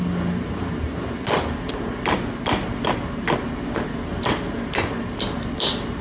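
A baby's hands tapping and slapping on a high-chair tray and plate of orange pieces: about a dozen sharp taps, roughly two a second, starting about one and a half seconds in.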